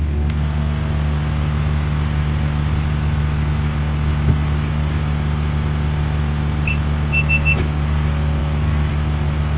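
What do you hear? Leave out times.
Excavator's diesel engine running at a steady speed, a constant low drone.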